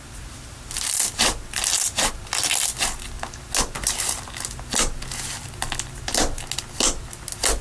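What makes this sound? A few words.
slime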